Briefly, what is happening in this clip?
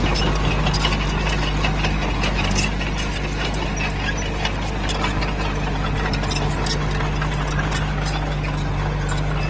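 Komatsu D20A crawler bulldozer's diesel engine running steadily while its steel tracks and the stone clank and rattle constantly.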